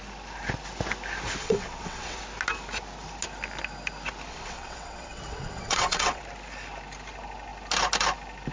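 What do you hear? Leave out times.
DSLR camera shutter firing: a few single clicks.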